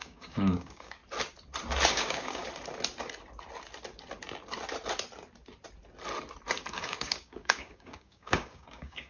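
Paper bakery wrapper crinkling in the hands while a person bites into and chews a bread roll, with irregular crunchy clicks and rustles.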